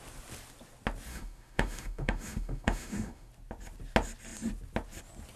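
Chalk writing on a blackboard: a run of sharp, irregular taps with faint scraping between them, starting about half a second in and stopping near the end.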